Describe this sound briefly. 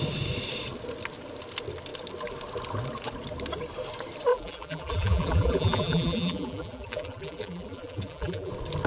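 Scuba diver breathing through a regulator, heard underwater.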